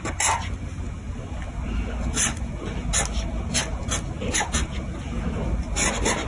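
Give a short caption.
Black felt-tip marker drawing on paper, faint.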